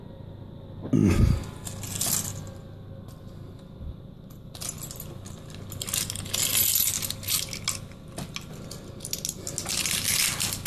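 Handling noises at a desk: a sharp knock about a second in, then scattered rustling and light rattling of small objects being picked up and handled.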